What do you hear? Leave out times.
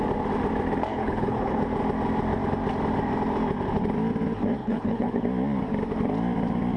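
KTM dirt bike engine running under the rider, its revs rising and falling as the throttle is worked.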